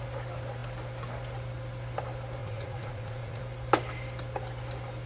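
Black plastic slotted spoon stirring thick cream cheese sauce in a metal saucepan. It gives a few light clicks against the pan, the sharpest about four seconds in, over a steady low hum.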